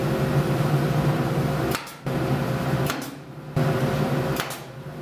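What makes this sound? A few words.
nail gun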